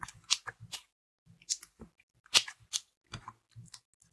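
Slime being squished and worked by hand: faint, sticky clicks and crackles, with a louder pop about half a second in and again about two and a half seconds in.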